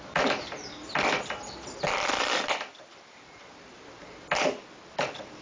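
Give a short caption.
McCoy 19 two-stroke glow model engine being started by flicking its propeller by hand.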